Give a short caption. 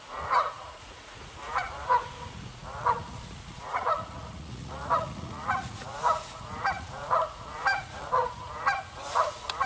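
A flock of Canada geese honking.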